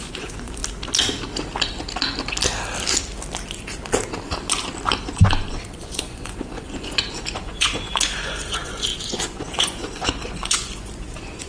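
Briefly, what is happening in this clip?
Close-miked biting and chewing of a sauce-coated fried chicken lollipop: crisp crunches and wet chewing, with a few louder crunches scattered through.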